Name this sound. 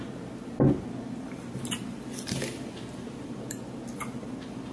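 glass, mouth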